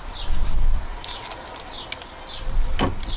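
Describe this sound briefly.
Cordless drill driving screws into a metal bracket.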